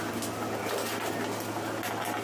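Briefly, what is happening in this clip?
Irregular light clicks and taps of hand tools and metal parts as the PCP compressor's motor is fastened on from underneath, with a faint steady hum beneath.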